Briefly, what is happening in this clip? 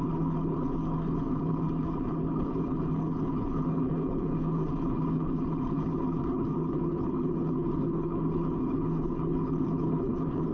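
Harley-Davidson V-twin engine running steadily at highway cruising speed, with road and wind noise.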